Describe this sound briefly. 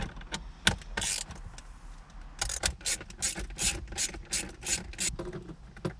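Quarter-inch drive ratchet with a T20 Torx bit, its pawl clicking as it is swung back and forth to back out screws. Scattered knocks of handling come first.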